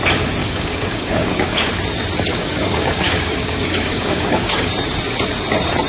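Sulby Compact 88 perfect binder running, its carousel of book clamps travelling around the oval track: a steady mechanical running noise with a sharp metallic click about every one and a half seconds and fainter ticks in between.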